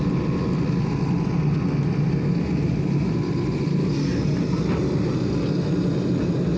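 Diesel engine of a JCB tracked excavator running steadily under load, a loud, even low hum.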